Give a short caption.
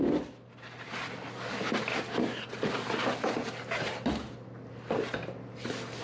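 Unboxing handling noise: a cardboard box, molded pulp packing inserts and a plastic-wrapped coffee maker being pulled apart and lifted out, with irregular rustling, scraping and knocking throughout, plus some light clatter. A faint steady hum sits underneath.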